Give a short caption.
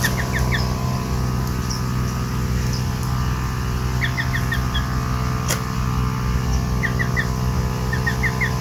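A motor running steadily with an even, unchanging hum.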